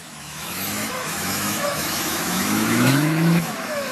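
Off-road 4x4's engine running under load, then revving with a climbing pitch from about two and a half seconds in, dropping off shortly before the end.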